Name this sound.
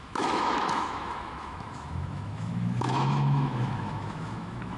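tennis racket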